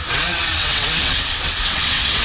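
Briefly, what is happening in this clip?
Motocross bike engine revving hard, its pitch rising and falling repeatedly as the rider works the throttle and gears, heard from a helmet-mounted camera with a constant rush of wind noise.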